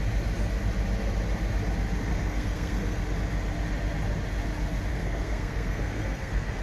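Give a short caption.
Motor boat's inboard engines running at a steady speed while under way, heard from inside the wheelhouse: an even low drone with a steady hum that doesn't change.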